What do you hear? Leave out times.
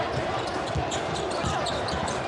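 A basketball bouncing on a hardwood court: several separate dribble thumps over the murmur of background voices in a large arena.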